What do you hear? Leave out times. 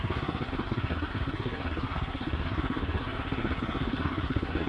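The gas engine of a Woodland Mills bandsaw mill running steadily at an even speed.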